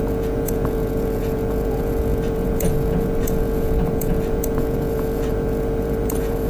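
Computer mouse: a handful of sharp button clicks, and the mouse sliding and scratching on the desk between about 2.5 and 5.5 seconds in as a letter is drawn on screen, over a steady low hum.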